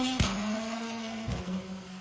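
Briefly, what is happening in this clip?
Rally car on a gravel stage approaching at full throttle, its engine revving up and dropping back with each gear change.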